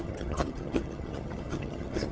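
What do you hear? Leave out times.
Close-miked eating of soy-sauce-marinated shrimp: biting, chewing and crunching, with many sharp crackles packed through the whole stretch.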